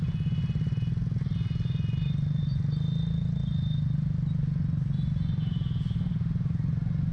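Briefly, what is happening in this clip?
Yamaha Taurus motorbike's single-cylinder four-stroke engine running steadily under the rider, amid the hum of surrounding scooter traffic.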